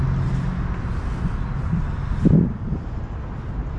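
Road traffic noise: a steady vehicle engine hum fades out about a second in, over a constant wash of road and wind noise, with one brief low sound about halfway through.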